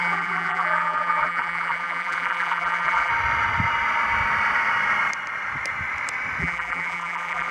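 Sound decoder of a model North British Type 2 (Class 22) diesel-hydraulic playing through the model's small loudspeaker: a steady, hissy engine sound, with a two-tone horn sounded about half a second in. The horn is one note and then a second, lower one. A few faint clicks come about five seconds in, and the engine sound dips a little there.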